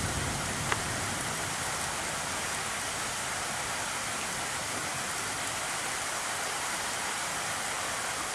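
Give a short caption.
Thunderstorm with heavy rain falling on a flooded street.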